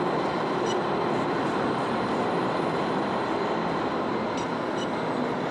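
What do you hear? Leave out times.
Steady, even mechanical running noise of a remote-control model heavy-haulage truck, over the background noise of an indoor hall.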